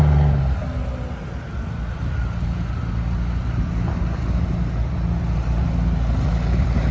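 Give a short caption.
Huddig 1260 B backhoe loader's diesel engine running as the machine drives, its note changing with the throttle and growing louder as it comes close.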